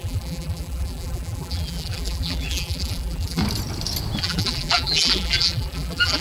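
Birds chirping and calling, with a short cluster of sharp knocks and clicks a little past the middle as a man climbs onto a riding lawn mower that is not yet running.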